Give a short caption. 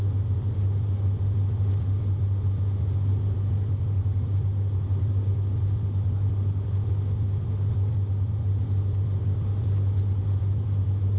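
ATR 42-600's Pratt & Whitney PW127 turboprop and six-blade propeller in flight, heard inside the cabin from a window seat beside the engine: a loud, steady drone with a strong low hum.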